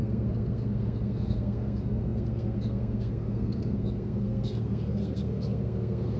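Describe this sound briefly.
Ship's engine running steadily with a constant low drone, heard on deck with wash and wind noise, and a few short high bird chirps scattered through it.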